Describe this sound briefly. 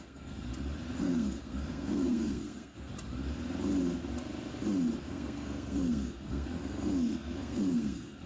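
Suzuki GSF600 Bandit's carbureted inline-four engine idling steadily.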